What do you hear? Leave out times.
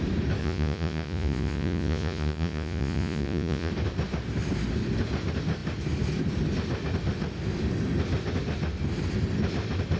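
Freight train of tank cars and boxcars rolling past close by: a steady loud rolling noise of steel wheels on rail, with rapid clicking as the wheels pass over the rail joints.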